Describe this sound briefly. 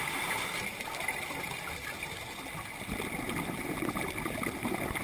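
A scuba diver breathing underwater through a regulator.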